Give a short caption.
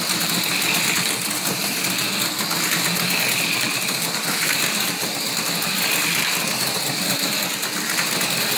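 Four HO-scale slot cars running laps of an oval track at about half throttle: a steady high whine of their small electric motors and gears, with a constant fine rattle of the cars running in the track slots.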